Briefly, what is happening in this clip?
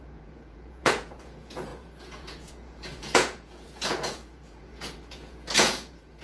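Tabletop foosball in play: irregular sharp clacks as the plastic figures on the rods strike the ball and the ball knocks against the table. About ten clacks.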